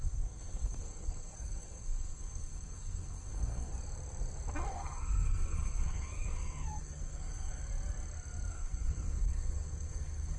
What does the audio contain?
Soundscapes > Nature
Sounds recorded on a farm, using a Zoom H5. Chickens, bugs, light wind, trucks out in the distance. The ambiance of a warm late summer day.